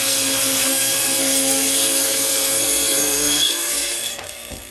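Table saw ripping a wooden board lengthwise. The cutting noise holds steady, then fades away from about four seconds in as the cut ends.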